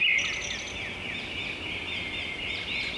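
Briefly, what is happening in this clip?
Small songbird singing.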